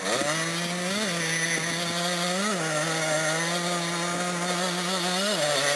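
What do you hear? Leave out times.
Yamaha Blaster ATV's single-cylinder two-stroke engine being ridden hard on dirt.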